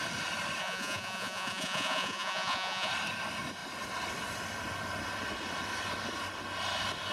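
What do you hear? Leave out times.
Claas Lexion combine harvesters running at work threshing rapeseed.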